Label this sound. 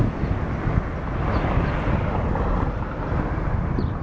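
airplane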